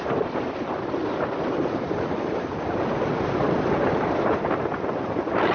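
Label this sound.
wind noise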